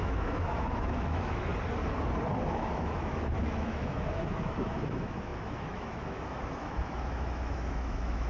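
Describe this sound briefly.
Road traffic on a wide multi-lane road, vehicles passing in a steady stream.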